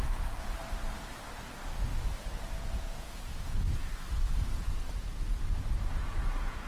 The Glebe, Ottawa, ON, Canada - Windy Walk by the Road
Recorded with an H5 portable microphone in a small park close to a busy roadway. It was an extremely windy day, so it wasn't optimal conditions for recording.
24 October, 14:00